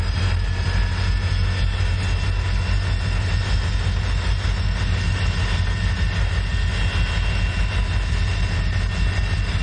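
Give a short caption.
Norfolk Southern six-axle diesel locomotives passing slowly, engines running with a steady heavy low rumble and a high whine that drifts slowly in pitch.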